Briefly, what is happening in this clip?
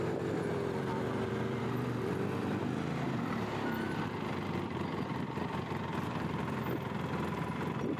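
Arctic Cat Wildcat side-by-side's engine working under load as it crawls up a steep rock ledge, its pitch rising and falling in a couple of swells as the throttle is worked, with a few brief knocks.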